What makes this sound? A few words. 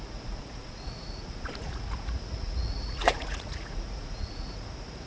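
insects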